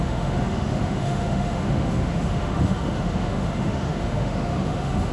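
Passenger ferry's engines droning steadily, heard from inside the passenger cabin while the ferry is under way.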